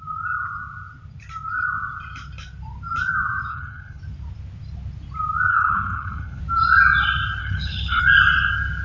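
Wild birds calling loudly: one bird repeats a clear whistled note roughly once a second, the notes running closer together toward the end, and a second, higher chattering call joins about six and a half seconds in. A steady low rumble lies underneath.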